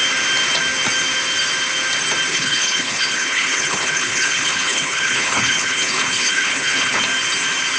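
High-speed four-sided wood moulder running steadily, a high whine over a loud hiss, as its feed rollers drive a wooden board through.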